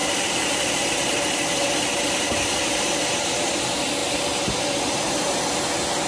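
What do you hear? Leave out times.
Homemade sawmill running steadily without cutting, a continuous machine hum.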